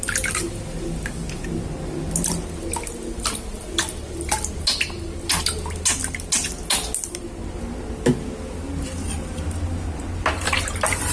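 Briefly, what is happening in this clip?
Water swirling down a sink drain in a whirlpool, with many scattered drips and plops over a low steady hum.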